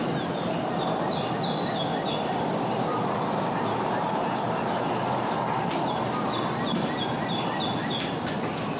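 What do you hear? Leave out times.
Small birds chirping and singing in a faint dawn chorus over a steady high-pitched whine.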